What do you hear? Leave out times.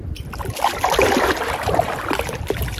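A small landlocked salmon splashing in shallow water in irregular bursts as it is reeled in and lifted out.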